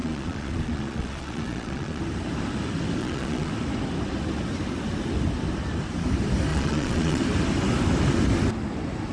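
Ocean surf washing onto the beach under wind buffeting the microphone, a steady low rumbling rush. It swells from about six and a half seconds in and cuts off suddenly about a second before the end.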